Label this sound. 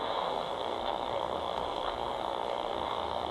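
baby monitor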